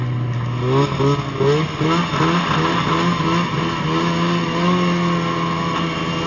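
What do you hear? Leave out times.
Snowmobile engine idling briefly.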